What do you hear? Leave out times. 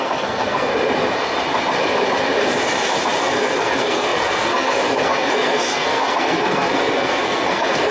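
ČD Railjet passenger train passing, its wheels clattering over rail joints and points.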